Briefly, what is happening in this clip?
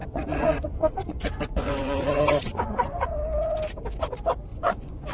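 A flock of chickens clucking and calling.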